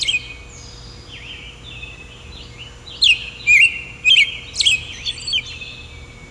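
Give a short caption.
Small birds chirping at dusk: bursts of quick, downward-sweeping chirps with quieter pauses between them.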